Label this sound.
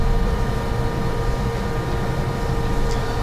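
room hum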